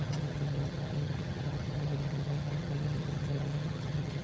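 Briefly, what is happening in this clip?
Steady low drone inside the cabin of an Embraer E190 climbing after takeoff: its two GE CF34-10E turbofans and the airflow past the fuselage, heard from a window seat over the wing. The drone is deepest and strongest at the low end and does not change.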